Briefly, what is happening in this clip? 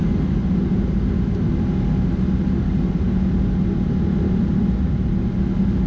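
Boeing 777-300ER's GE90-115B turbofan engines at takeoff thrust, heard from inside the cabin through liftoff and initial climb. It is a steady, even noise, strongest low down, with a faint constant whine above it.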